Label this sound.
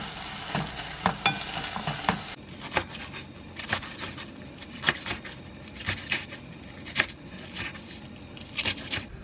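frying pan; knife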